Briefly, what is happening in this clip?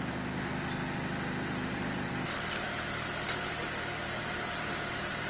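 Steady machinery hum with mechanical clatter from rescue work in collapsed-building rubble.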